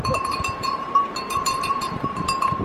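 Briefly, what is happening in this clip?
Metal bell hanging from a dog's neck, clinking and ringing over and over as the dog eats, with the dog's chewing underneath.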